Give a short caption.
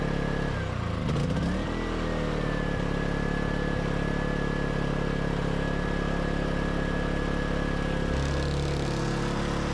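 Erayak 4500PD inverter generator being pull-started for its first run.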